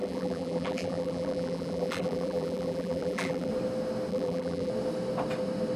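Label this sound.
ultrasound machine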